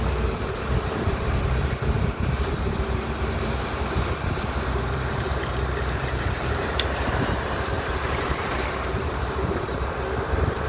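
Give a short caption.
Long-reach excavator's diesel engine running steadily as it swings its arm and dredges, with wind buffeting the microphone.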